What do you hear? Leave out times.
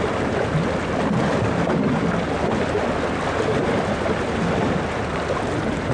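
Small ocean waves lapping and washing at the shoreline: a steady wash of water broken by a few irregular, louder splashes.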